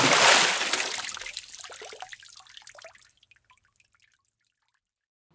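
A splash of water that fades over about three seconds into trickling and scattered drips.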